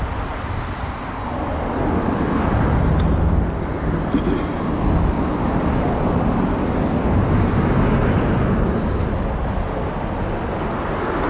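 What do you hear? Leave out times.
Road traffic.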